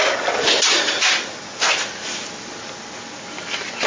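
Four short scuffing sounds in the first two seconds, then quiet room background.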